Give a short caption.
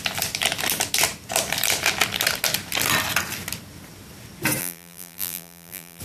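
Metal spoon scraping and tapping cream cheese off its foil wrapper against the rim of an aluminium mug.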